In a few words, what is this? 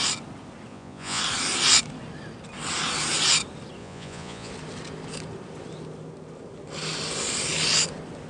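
knife sharpening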